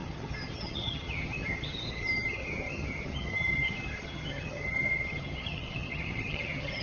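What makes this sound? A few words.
goose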